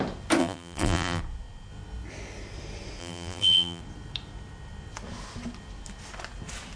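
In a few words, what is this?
thunk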